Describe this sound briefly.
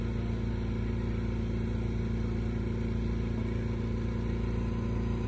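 Steady hum of a generator engine, such as food trucks run, holding one even speed throughout, with indistinct crowd chatter over it.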